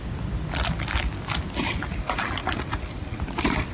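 Clear plastic packaging bag crinkling as a bagged can badge is handled, in short rustles with a louder crackle near the end.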